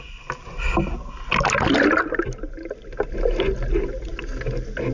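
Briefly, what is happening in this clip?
Muffled underwater sound through a submerged camera: irregular sloshing and swirling of water from swimming movements over a steady low rumble.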